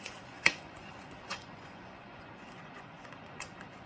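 Paper documentation envelope being opened and handled: a sharp paper snap about half a second in, a softer one about a second later and a faint tick near the end, over low steady background hiss.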